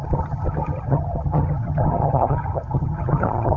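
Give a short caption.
Water heard through a submerged action camera: a muffled, low churning rumble with scattered small clicks of shell and gravel.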